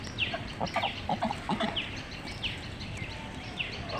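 Birds calling: short, high chirps that fall in pitch, repeating about twice a second. About half a second in, a cluster of short, louder low sounds joins them for just over a second; grazing domestic geese are close by.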